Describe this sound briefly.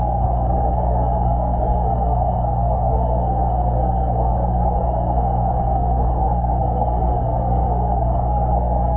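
Steady, unbroken hum of an aquarium pump together with a muffled rush of moving water, heard underwater by a microphone submerged in the tank.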